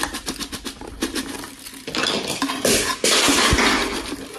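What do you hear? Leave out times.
Hands handling plastic character-shaped containers over a glass dish of slime: scattered plastic clicks and knocks against the glass, and two longer stretches of sticky, crackling noise.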